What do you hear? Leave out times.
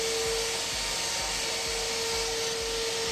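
Samsung SC4140 bagged canister vacuum cleaner running at full power, its dust bag freshly cleaned: a steady high whine over loud rushing air.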